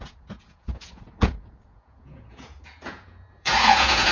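A pickup's door shuts with a thud about one and a half seconds in, after a few lighter clicks and knocks. Near the end a 2002 Toyota Tundra's V8 engine starts up suddenly and runs loud and steady.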